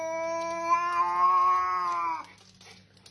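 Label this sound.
cat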